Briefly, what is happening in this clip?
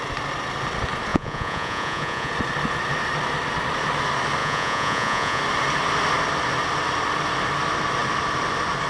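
Go-kart engines running steadily on track, their pitch rising and falling as they rev.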